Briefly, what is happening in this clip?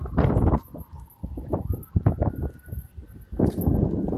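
A distant emergency vehicle siren wailing.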